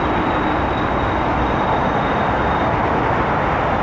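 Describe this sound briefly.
Steady loud roar of a Boeing 787-10 jetliner climbing out overhead, blended with road traffic noise.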